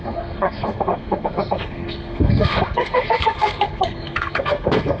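Chickens clucking: runs of short calls from several birds, with a low thump about two and a half seconds in and a sharp knock near the end.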